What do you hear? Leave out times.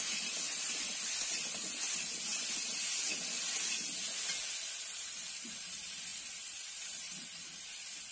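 Potato chunks frying in oil in a metal wok, with a steady high sizzle.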